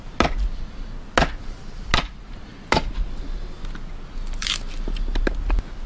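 Axe chopping firewood on a chopping block: four sharp strikes into the wood, a little under a second apart, then a brief rustle and a few lighter knocks.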